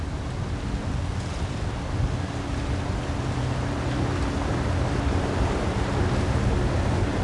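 Motor of a passing rigid inflatable boat running at a steady cruise with a low hum, over the wash of water and wind rumbling on the microphone. The sound grows a little louder as the boat comes nearer.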